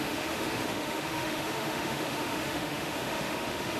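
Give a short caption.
Tissue-paper rewinding line running at speed: a steady, loud machine hum with a few constant tones over an even hiss, and no distinct knocks or cuts.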